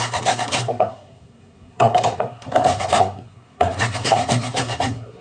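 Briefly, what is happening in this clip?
A lemon rubbed briskly back and forth on a flat stainless-steel hand grater, zesting its peel. The quick rasping strokes come in four bouts with short pauses between them.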